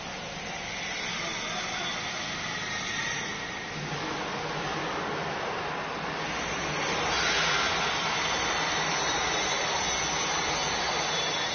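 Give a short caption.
Machinery of a small-fish frying production line running.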